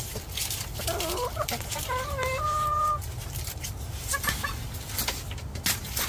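Hens clucking, a string of short pitched calls through the first half with a few more later. A single sharp click near the end is the loudest sound.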